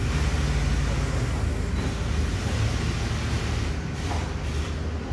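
Steady low rumble of a diesel rail vehicle's engine at the station, easing slightly about four seconds in and picking up again near the end.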